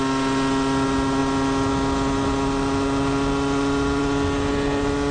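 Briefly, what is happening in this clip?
KTM EXC 125 two-stroke single-cylinder engine under hard acceleration.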